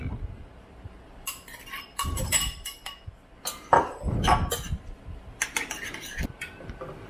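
Metal spoon clinking and scraping against ceramic bowls as kidney beans are scooped out of one bowl onto rice in another and stirred in. The clinks come in three bunches, the loudest about four seconds in.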